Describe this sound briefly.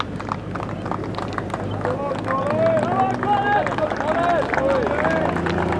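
Indistinct voices with scattered sharp clicks throughout.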